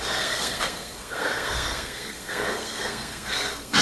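Breathing and sharp nasal exhales of two people grappling, with a short, louder burst of noise near the end.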